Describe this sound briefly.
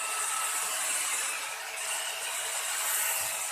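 An angle grinder with a thin disc runs steadily, grinding the steel knife of a wood planer's cutterhead to sharpen it: a constant motor whine with a hiss of abrasive on steel.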